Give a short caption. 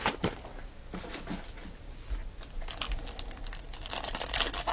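A foil trading-card pack and its cardboard box handled and torn open by hand.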